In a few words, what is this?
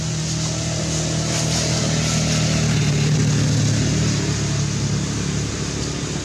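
vehicle engine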